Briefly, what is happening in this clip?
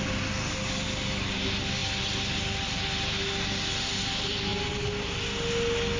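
Helicopter running on the ground with its rotor turning, just before lift-off: a steady rotor and engine sound with a high, steady turbine whine over it.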